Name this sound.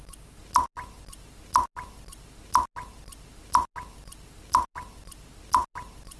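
water drop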